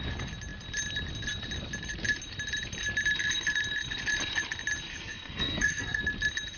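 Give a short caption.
A bell on a mountain bike ringing continuously with one steady pitch, pulsing as the bike jolts over rough singletrack, over the low rumble and rattle of the ride.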